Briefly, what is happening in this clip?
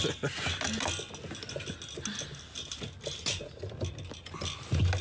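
Irregular clicks, knocks and light rattles of hard plastic and metal fuel-pump parts being handled and fitted through the fuel tank opening, as the pump's top hat is worked back into place.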